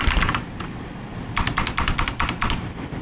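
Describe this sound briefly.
ABKO Hacker K6600 mechanical keyboard with Kailh Blue clicky switches being typed on, in quick runs of sharp clicking keystrokes broken by short pauses.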